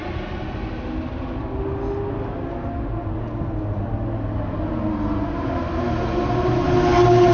british motorcycle grand prix 2022 ... moto two ... free practice one ... dpa 4060s on t bar on tripod to zoom f6 ...
5 August 2022, 10:49